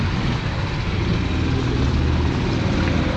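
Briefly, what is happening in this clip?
Several Sodi GT5R 270 cc rental kart engines running at low speed in the pit lane, a steady low rumble.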